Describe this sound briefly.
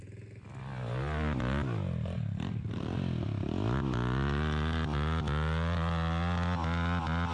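Dirt bike engines revving.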